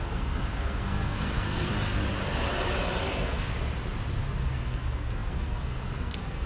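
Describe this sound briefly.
Urban street traffic with a steady low rumble.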